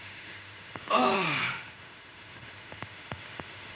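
A man's voice gives one drawn-out vocal sound with a falling pitch about a second in, over the steady hiss of an old film soundtrack. A few faint clicks follow later.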